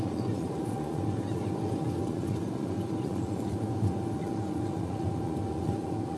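Cabin noise of an Airbus A320-200 rolling out on the runway after touchdown, ground spoilers up: a steady rumble of engines and wheels with a steady whine over it.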